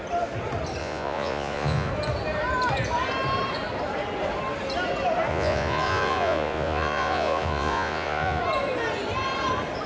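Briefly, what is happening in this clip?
A basketball being dribbled on a hardwood gym floor.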